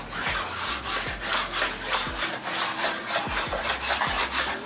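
Quick repeated scraping strokes, about three to four a second, of a small hand-held tool rubbed back and forth along an aluminium track set into a film-faced plywood tabletop.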